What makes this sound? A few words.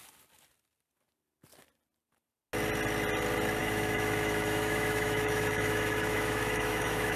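tractor engine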